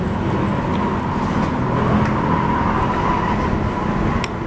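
Steady road traffic noise from a busy highway, with vehicle engines running. A single sharp click comes near the end.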